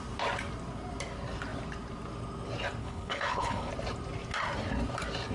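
A spoon stirring thick chili sauce in a stainless steel pot as water is mixed in, with a scrape now and then and several sharp knocks of the spoon against the pot.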